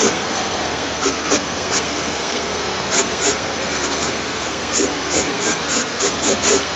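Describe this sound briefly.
Graphite pencil sketching on paper.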